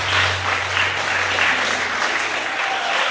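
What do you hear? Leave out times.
Audience applauding in a hall.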